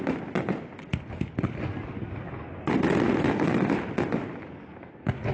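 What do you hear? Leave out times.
Fireworks display.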